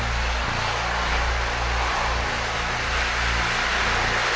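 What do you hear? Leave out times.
A thermite charge burning against a steel column.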